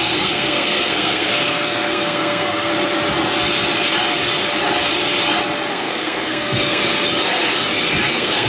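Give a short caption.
Handheld vacuum cleaner: a few knocks and clicks as it is handled.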